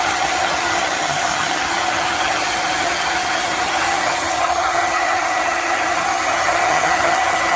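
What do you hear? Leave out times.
Electric hair dryer running: a steady rush of air with a motor hum and whine.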